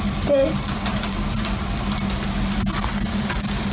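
Takoyaki faintly sizzling on a hot takoyaki griddle: a steady soft hiss over a low hum. A brief vocal sound comes about half a second in, and a light click near three seconds.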